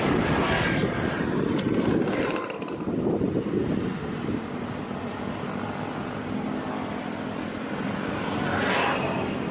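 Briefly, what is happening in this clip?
Road traffic passing: continuous motor-vehicle noise.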